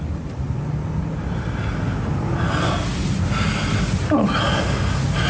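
A person's breathy gasps and heavy emotional breaths, with a short falling voiced sound about two-thirds of the way in, over a steady low hum.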